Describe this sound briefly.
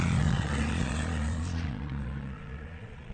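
Motor scooter passing close by.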